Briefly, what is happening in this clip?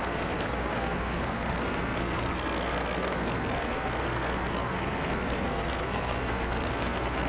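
Steady hiss of static from the analog FPV video receiver's audio channel, unchanging throughout.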